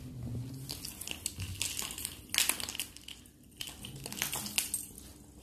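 Thin plastic bag crinkling and rustling as it is handled, in irregular rustles with the sharpest crackles about two and a half seconds in.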